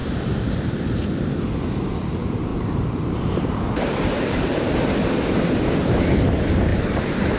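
Small ocean waves washing and wind buffeting a point-of-view camera's microphone in a steady rush of noise. About halfway through the noise suddenly becomes fuller and a little louder.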